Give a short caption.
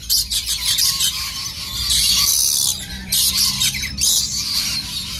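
Red lorikeets calling: rapid, high-pitched chirps and harsh squawks that come in stretches with short pauses.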